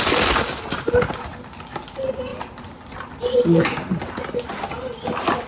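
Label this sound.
plastic bag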